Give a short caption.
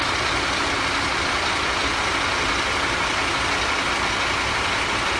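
Steady city street traffic noise.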